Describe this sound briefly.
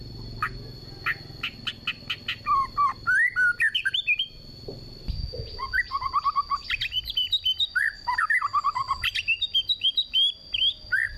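Male white-rumped shama singing in bursts of quick, sweeping whistled phrases.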